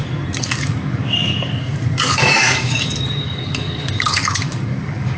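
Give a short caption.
Steel ladle scooping sambhar from a pan and pouring it into a ceramic bowl: several scattered clinks of the ladle against pan and bowl, with splashes and drips of the thin lentil stew. A steady low hum runs underneath.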